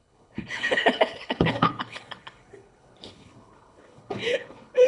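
Two men laughing in short, choppy bursts, starting about half a second in and breaking out again near the end.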